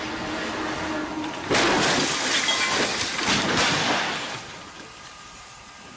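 A dump truck's engine grows louder as it closes in, then a loud crash as it slams into a semi-trailer about one and a half seconds in. A second loud burst follows about two seconds later as the wreck goes up in a fireball, then the noise dies down to a rumble.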